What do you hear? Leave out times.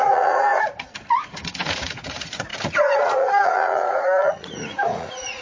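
Bear hounds howling and bawling in excitement as they are let out of a truck's dog box.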